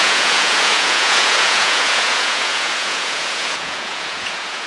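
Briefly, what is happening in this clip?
Sea surf churning and washing over rocks.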